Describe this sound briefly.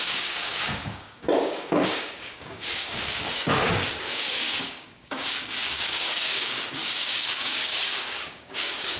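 SmartStick pole-mounted drywall angle sander's sandpaper rasping along drywall inside corners in long back-and-forth strokes, with short gaps between strokes. There are a few short knocks as the sanding head is set into the corner.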